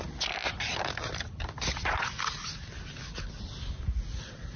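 Page of a hardcover picture book being turned and smoothed flat: paper rustling, with two louder swishes about half a second and two seconds in.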